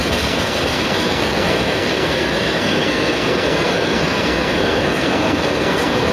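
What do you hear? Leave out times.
A long freight train's covered hopper and tank cars rolling past, a steady rumble and rush of steel wheels on the rails.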